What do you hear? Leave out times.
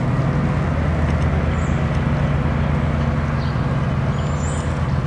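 Steady low motor hum, with a few short, faint high chirps over it.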